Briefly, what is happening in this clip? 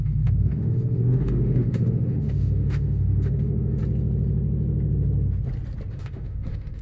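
A vehicle's engine heard from inside the cab, revving up and easing off in several surges as it drives a rough dirt trail.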